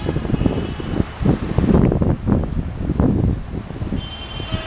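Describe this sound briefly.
Outdoor urban ambience: a steady wash of road traffic with occasional horn toots and distant voices.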